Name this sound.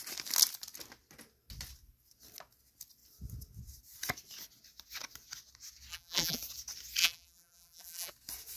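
foil wrapper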